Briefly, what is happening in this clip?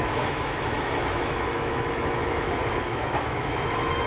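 Keihan 13000 series electric train running, with the whine of its traction motors and inverter over the rumble of the wheels.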